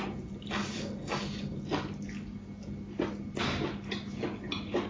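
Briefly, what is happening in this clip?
Close-up eating sounds: faint wet smacks and clicks of chewing and handling food with the fingers, at an irregular pace, over a steady low hum.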